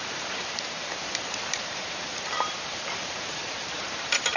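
Cast iron lid of a Petromax mini Dutch oven being set on the pot near the end: a few sharp metallic clinks with a short ring. Before that, only a low steady hiss with a few faint ticks.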